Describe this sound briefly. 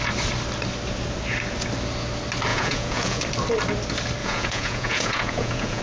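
Glossy newspaper ad circulars rustling and crinkling as they are handled and shuffled, in scattered short bursts, over a steady low hum.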